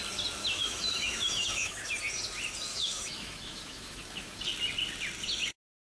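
Birds chirping in many short, high notes over a steady hiss, with a sharp click at the very start. The sound cuts off abruptly about a second before the end, leaving dead silence.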